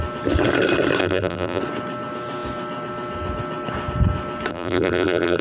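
A person slurping milk tea from a plastic cup: two noisy slurps, one about a second in and a longer one near the end.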